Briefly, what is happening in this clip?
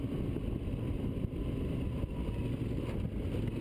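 Yamaha Super Ténéré's parallel-twin engine running steadily, its pitch rising and falling a little, heard from on the bike over a dense low rumble.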